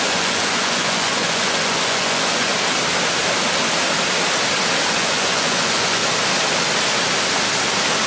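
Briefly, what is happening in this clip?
Waterfall cascading over rock tiers into pools: a steady, even rush of falling water.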